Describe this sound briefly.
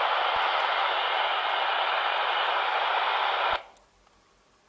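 Steady hiss from a 10-metre FM handheld radio's speaker as it receives the 29 MHz repeater.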